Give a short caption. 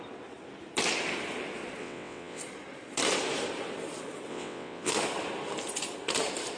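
Honour guard's slow goose-step.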